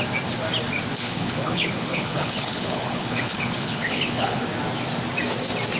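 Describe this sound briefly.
Seven-week-old chickens peeping and clucking softly while foraging, with a few short rustles of dry leaves and mulch being scratched.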